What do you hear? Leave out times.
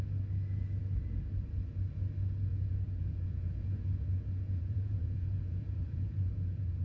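Regional diesel train heard from the driver's cab at speed.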